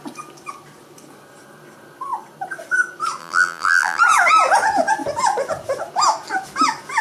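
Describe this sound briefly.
A litter of two-week-old Gordon Setter puppies whining and squeaking: many short, high calls in quick succession, several pups overlapping.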